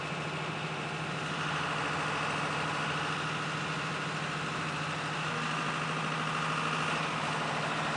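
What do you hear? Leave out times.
An engine running steadily at a constant pitch: an even low hum with a steady higher whine over it, unchanging throughout.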